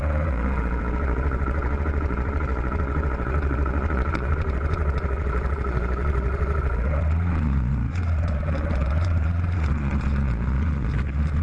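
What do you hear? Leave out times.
Knocks and handling noise.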